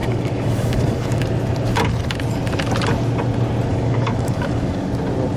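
Steady low drone of a motor vehicle on the move, with scattered rattles and knocks.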